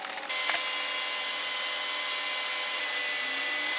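Steady whirring hiss of a small electric motor or blower with a thin high whine, switching on suddenly about half a second in.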